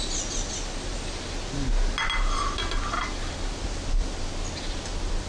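A ceramic dinner plate clinks twice, about half a second apart, with a brief ringing tone, over a steady background hiss.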